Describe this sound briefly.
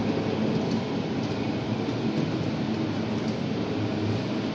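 Platen-type die punching (die-cutting) machine running, a steady mechanical clatter from its drive and swinging platen.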